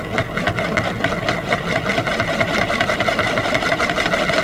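A round disc spinning and wobbling on a wooden tabletop, a steady whirring rattle with a light click about three or four times a second.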